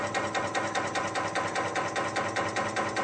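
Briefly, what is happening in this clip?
Cummins PT injector test bench running with an injector mounted, its spindle turning at 300 rpm: a fast, even mechanical knocking over a steady machine hum, as the bench cycles the injector.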